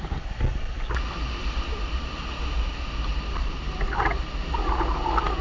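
Wind buffeting the microphone, with a steady rush of falling water behind it. Faint voices come in about three and a half seconds in.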